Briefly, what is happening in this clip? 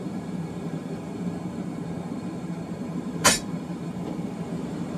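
A few sharp metallic clinks of tongs and hot steel on the anvil over a steady low mechanical hum.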